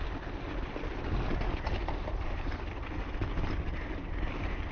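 Bicycle ridden over a snowy trail: steady rumble of the tyres on snow and wind on the microphone, with scattered small knocks and rattles from the bike.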